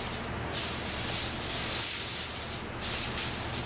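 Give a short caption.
Continuous kitchen hiss that swells and dips, with brief drops now and then, over a steady low machine hum.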